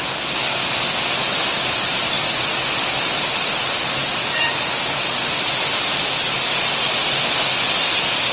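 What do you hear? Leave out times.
Heavy rain falling steadily, an even hiss with a couple of faint knocks along the way.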